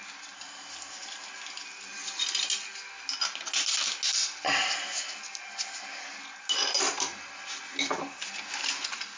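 Metal clinking and scraping from a steel toilet-flange repair strap and a brass closet bolt being handled and slid into place under a broken toilet flange. The clinks come in several short clusters, the loudest about three and a half seconds in and again about six and a half seconds in.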